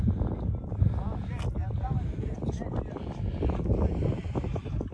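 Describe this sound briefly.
Wind rumbling on the microphone, with faint voices talking in the background.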